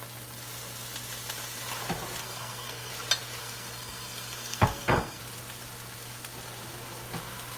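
Food sizzling steadily in a hot pan over a low steady hum, with a sharp click about three seconds in and two louder knocks about four and a half seconds in.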